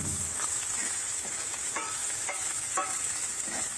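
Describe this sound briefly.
Chopped wine sausages and sliced garlic sizzling steadily in a stainless steel frying pan.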